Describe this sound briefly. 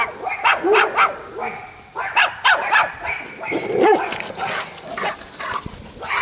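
Dogs barking.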